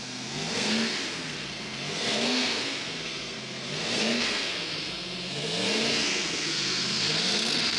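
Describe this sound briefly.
Freshly rebuilt MerCruiser 454 big-block V8 running in for break-in.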